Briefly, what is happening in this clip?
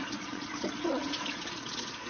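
Water running steadily from a sink tap and hand sprayer as a newborn's hair is rinsed.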